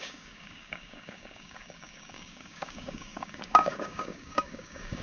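Small gas camping stove burning under a covered pot of boiling water: a faint, steady hiss. A few light metal clicks and clinks come about three seconds in as the pot and stove are handled.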